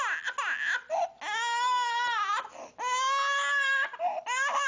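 A four-and-a-half-month-old baby crying hard: two long, high wails of over a second each in the middle, with shorter cries that slide in pitch at the start and near the end.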